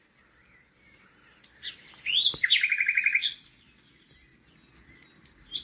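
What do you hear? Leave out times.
A songbird singing.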